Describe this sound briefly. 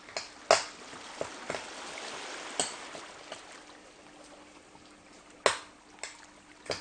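Kitchen prep sounds: utensils tapping and clinking against dishes.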